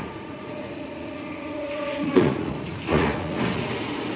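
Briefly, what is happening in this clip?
A 100-ton roller cutting press for EPE foam sheet runs with a steady hum.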